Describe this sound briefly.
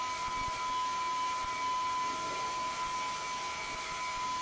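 Flux-cored arc welding on a steel beam: the arc crackles and hisses steadily as the weld runs.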